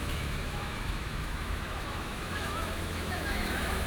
Walking in the alley, Old shopping street, Traffic sound, Rain sound